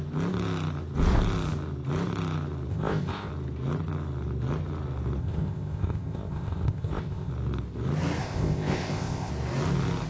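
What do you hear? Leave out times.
Car engine revving up and falling back over and over.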